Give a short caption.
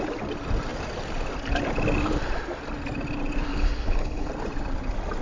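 Water lapping against a fishing boat's hull with wind buffeting the microphone, under a faint hum that comes and goes.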